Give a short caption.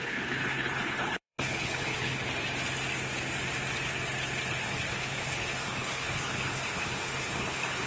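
New Holland 8080 combine harvester running steadily under load while harvesting sunflowers, a constant engine and threshing drone.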